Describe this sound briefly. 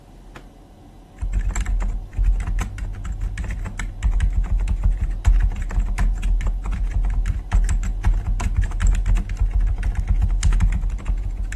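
Typing on a Feker IK75 gasket-mount mechanical keyboard fitted with Everglide Aqua King 62 g linear switches: a fast, dense patter of clacky keystrokes.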